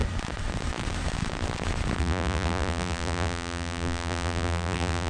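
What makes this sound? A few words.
VHS tape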